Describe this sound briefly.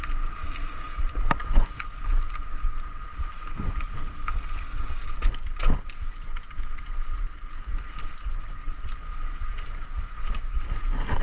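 Riding noise from a bicycle-mounted camera: wind rumbling on the microphone with tyre and road noise, a steady high whine underneath, and scattered sharp clicks and knocks from bumps and the bike's parts.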